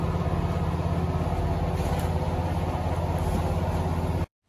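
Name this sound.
engine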